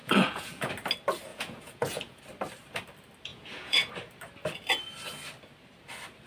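Fork and knife scraping and clinking against a ceramic plate while flaking canned sardines: irregular taps and short scrapes, the loudest just after the start. The sound stops abruptly near the end.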